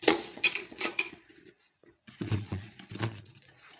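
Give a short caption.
Cut green chillies tipped by hand into a glass jar, clattering against the glass and one another in three bursts.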